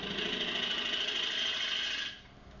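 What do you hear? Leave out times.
Turning tool cutting into a spinning mahogany spoon blank on a wood lathe, hollowing the bowl of the spoon.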